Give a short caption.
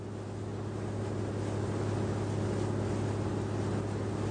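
Wooden river boat's engine running steadily under way, a noisy, unbroken drone, with the rush of water and wind over it.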